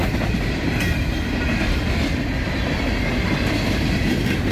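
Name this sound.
freight train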